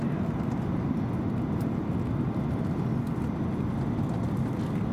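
Cabin noise inside an SAS Airbus A330-300 airliner on final approach: a steady low rumble of engines and airflow, with no change in level.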